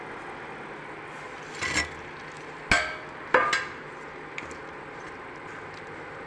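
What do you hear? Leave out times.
Steel plate and slotted steel ladle clinking and knocking against a cooking pan as fried pakoras are tipped into simmering kadhi and stirred.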